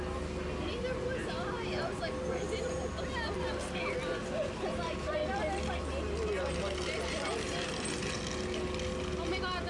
West 45th Street, W 46th St, New York, NY, United States - Max Neuhaus’ Times Square Sound Installation
Max Neuhaus sound installation in Times Square.
Humming, sounds of tourists and the subway.
Zoom h6
New York, USA, August 2019